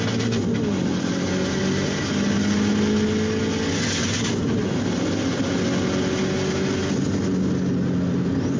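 Subaru WRX STi's turbocharged flat-four engine heard from inside the cabin while driving, its note climbing and dropping back several times as it pulls through the gears. A brief high hiss comes about four seconds in, and a high rising turbo whistle near the end.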